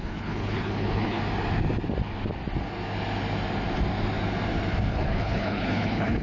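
Heavy haulage trucks' diesel engines running with a steady low rumble. Wind and handling noise knock on the phone's microphone throughout.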